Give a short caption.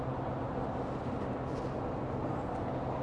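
Steady drone inside the cab of a motorhome cruising at motorway speed: a low, even engine hum under road and tyre noise.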